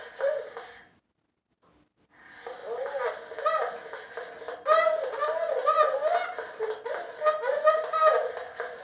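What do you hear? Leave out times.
Gillette tinfoil phonograph, hand-cranked, playing back a man's recorded voice from aluminum foil through its paper horn. The voice comes out thin.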